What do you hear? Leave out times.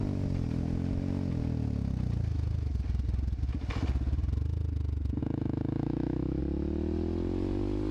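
Husqvarna 630 supermoto's single-cylinder four-stroke engine through open FF by Fresco slip-on exhausts with no dB killer.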